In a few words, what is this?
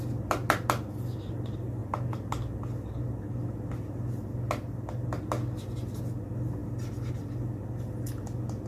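packaging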